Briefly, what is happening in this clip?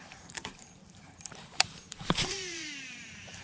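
Baitcasting reel being cast: a few light clicks from the reel.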